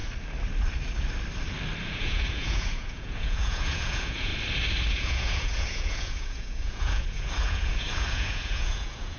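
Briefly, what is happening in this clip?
Skis hissing and scraping over packed snow during a downhill run, with wind rumbling on the camera's microphone.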